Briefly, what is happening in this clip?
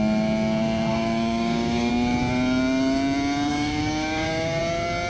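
Dirt bike engine running under way.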